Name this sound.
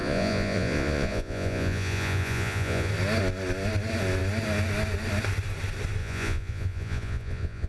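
motocross bike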